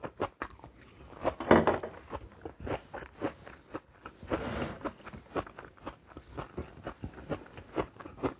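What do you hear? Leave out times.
Close-miked eating of noodles and kimchi.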